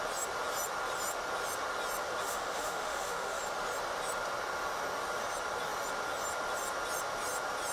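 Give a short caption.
Electric nail drill running with a steady whine.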